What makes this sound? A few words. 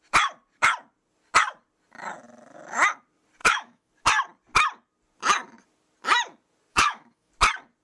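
dog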